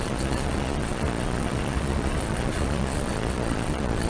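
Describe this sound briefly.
Pencil shading on paper: quick back-and-forth strokes scratching and rubbing steadily.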